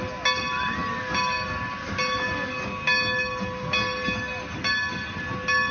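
Locomotive bell of a 2-10-0 decapod steam locomotive ringing in a slow, even rhythm, a little over one strike a second, while the engine rolls in with a low rumble underneath.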